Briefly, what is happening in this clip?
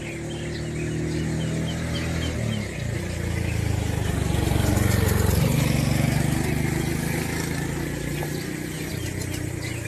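Motor vehicle engine running steadily.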